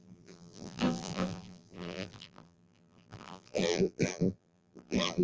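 A man coughing: a few harsh separate coughs, the loudest in the second half.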